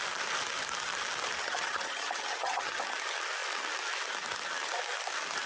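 Steady heavy rain drumming on the tent, heard from inside, with a few short sharp knocks two to three seconds in.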